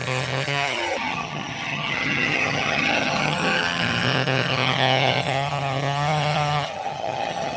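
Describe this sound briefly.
STIHL MS 382 two-stroke chainsaw running at high revs and cutting through wood in about five spells, its engine pitch falling and rising again in the short breaks between cuts.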